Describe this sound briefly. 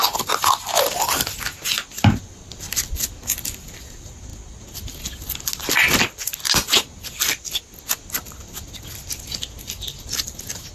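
Plastic slime tubes being handled and squeezed in the hands, the plastic crackling and clicking in irregular bursts with quiet gaps between.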